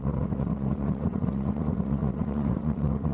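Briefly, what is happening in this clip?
Pulsejet engine on a ski sled running with a loud, steady drone as the sled slides across snow; the pitch and tone of the drone shift abruptly several times.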